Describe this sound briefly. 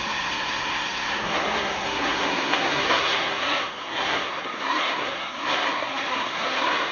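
Cordless drill driving a self-drilling roofing screw through a steel roofing sheet.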